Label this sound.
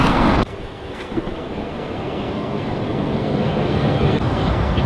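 wind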